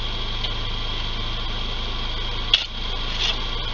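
Steady hum under a high, even drone of night insects, with one sharp metal clank a little past halfway, from a long-handled tool worked at a pickup truck's bare wheel hub during a roadside flat-tire change.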